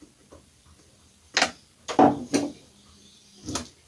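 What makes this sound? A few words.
blender base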